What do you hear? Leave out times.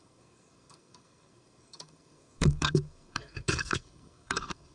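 Handling noise from hands working a metal license plate relocation bracket close to the microphone.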